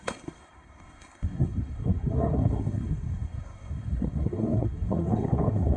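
A pitched baseball pops once into the catcher's mitt, a single sharp smack about a third of a second in. From about a second and a half on, gusty wind rumbles on the microphone.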